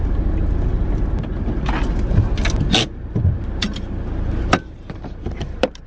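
Steady low rumble inside a car's cabin, with a few sharp clicks and knocks scattered through it; the rumble drops in level about two and a half seconds in and again near the end.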